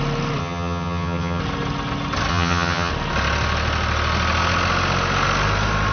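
John Deere 301 tractor engine running, its note stepping up about three seconds in and again a little past halfway.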